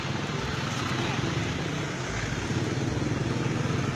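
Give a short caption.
Roadside traffic noise: motorcycle and vehicle engines running steadily close by, with people talking in the background.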